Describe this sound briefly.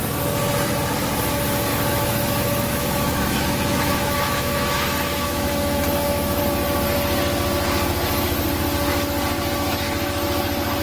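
Diesel-electric freight locomotives (GE AC44i and EMD SD70ACe) working hard under full load up a grade at the head of a heavy iron-ore train, a steady deep engine rumble with a constant whine on top.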